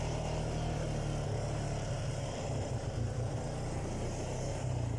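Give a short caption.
ATV (quad bike) engine running steadily under way on a dirt track, heard close up from the rider's seat, with a strong low hum that holds throughout.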